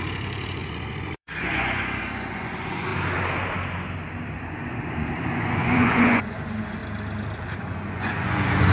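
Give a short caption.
Sonalika diesel tractor engine running under load, pulling a trailer heaped with sand through loose sand. Its pitch rises and falls as the throttle is worked, with a few louder surges.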